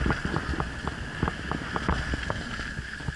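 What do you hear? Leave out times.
Mountain bike jolting over a rough, wet dirt track: irregular rattles and knocks from the bike, over wind noise on the microphone.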